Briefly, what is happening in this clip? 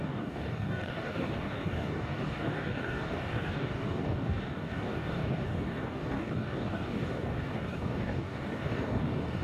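RCAF CH-147F Chinook's twin turboshaft engines and tandem rotors running steadily on the ground: a dense, loud rotor wash with a thin, steady turbine whine on top.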